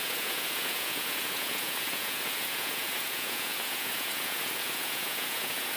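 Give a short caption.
Heavy monsoon rain pouring onto floodwater, leaves and wet ground.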